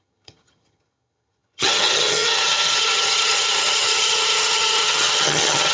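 Makita 18V cordless hammer drill with a masonry bit starting abruptly about one and a half seconds in and then running steadily at full speed as it bores a hole into a concrete block.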